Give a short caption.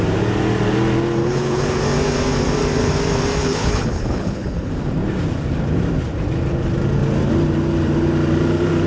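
USRA B-Modified dirt track race car's V8 engine heard from inside the cockpit at racing speed.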